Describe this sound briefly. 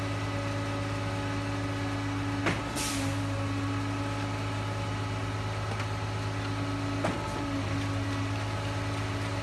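Concrete mixer truck's diesel engine running steadily at a constant pitch.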